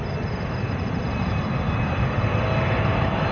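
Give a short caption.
Boeing 777-300ER airliner on final approach with its GE90 turbofans, its jet noise growing steadily louder as it closes in and passes low overhead.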